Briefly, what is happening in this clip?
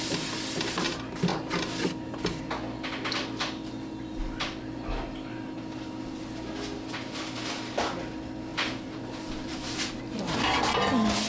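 A cloth rubbing and wiping the inside of a new air fryer and its basket, with scattered clicks and knocks as the basket is handled; one sharp knock.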